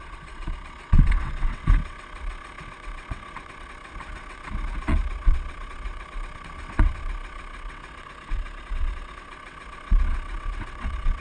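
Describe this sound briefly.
Handling noise on a chest-mounted GoPro: irregular low thumps and rubbing as the camera is fitted and the wearer moves about, with a few sharp clicks.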